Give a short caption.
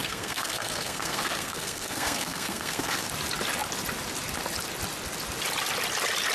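Water poured from a clay jug over green beans in a metal basin, trickling and splashing as hands rub the beans clean.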